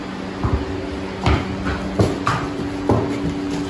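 Several sharp knocks and clunks at irregular intervals as a horse is led into a wooden stall, over a steady low hum.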